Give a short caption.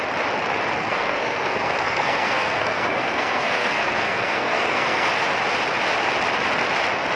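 Booming wind buffeting on the microphone of a camera mounted on the licence-plate holder of a Yamaha R15 sport motorcycle ridden at speed; a steady, loud rush.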